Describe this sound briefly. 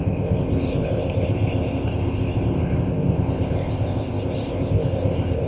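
Jet airliner passing high overhead: a steady distant rumble of its engines, with a faint tone that slowly falls in pitch.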